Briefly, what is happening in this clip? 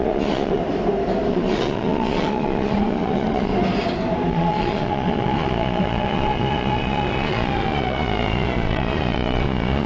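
SEPTA Market-Frankford Line M4 subway train running into an elevated station: a steady rumble.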